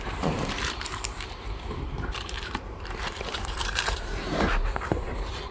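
Thin clear plastic wrapper crinkling and rustling in the hands, with a few light clicks and taps of a small vinyl toy figure and its parts being handled.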